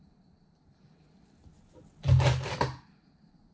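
Hands shifting a hoodie and its zipper on a cutting mat: one short rustling thump about two seconds in, otherwise quiet handling.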